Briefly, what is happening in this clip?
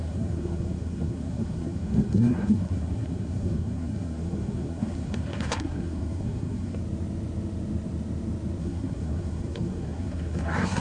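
Steady low hum and rumble inside a car's cabin with the engine running.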